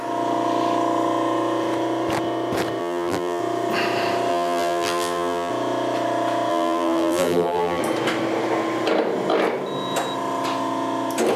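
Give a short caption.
Metal lathe running in low gear, its geared headstock giving a steady multi-tone whine, as it turns a dry motorcycle-type multi-plate clutch against a torque adapter.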